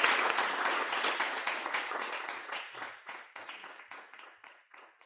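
Audience applauding, dense at first, then thinning to scattered separate claps that fade away.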